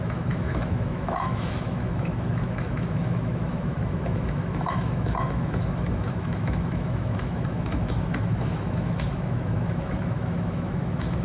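A fork beating an egg mixture in a glass bowl: rapid light clicks of the fork against the glass throughout, with one louder clink about a second in and two more about four and a half seconds in.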